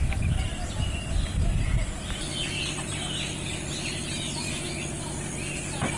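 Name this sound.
bird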